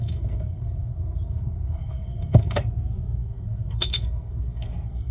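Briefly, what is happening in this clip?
Vehicle engine idling steadily, with scattered metallic clicks and knocks of hand work close by.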